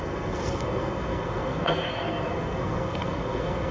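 Car idling with the heater running, heard from inside the cabin as a steady, fairly quiet hum. A single short, sharp sound about two seconds in.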